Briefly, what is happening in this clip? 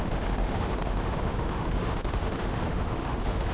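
A loud, steady rumbling noise with a heavy low end, dense across the whole range and without a clear tune or pitch.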